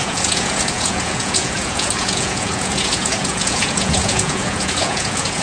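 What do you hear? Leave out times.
Heavy rain splashing onto wet paving and standing water: a steady hiss dense with separate drop ticks.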